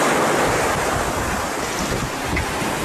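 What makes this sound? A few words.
waves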